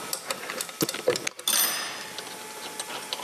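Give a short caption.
Scattered light metal clicks and clinks of a turbocharger's cast aluminium compressor housing being worked loose and pulled off the turbo.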